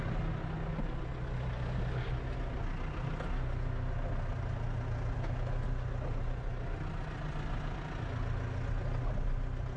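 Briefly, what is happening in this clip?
Massey Ferguson tractor engine running steadily, heard from inside the cab.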